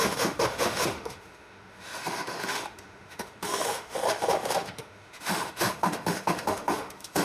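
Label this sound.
frost scraping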